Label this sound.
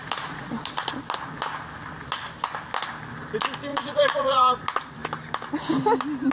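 hand claps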